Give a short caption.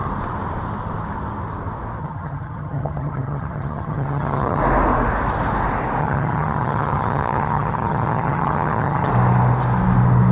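Steady wind and road noise from riding a Hiboy S2 Pro electric scooter, swelling a few times.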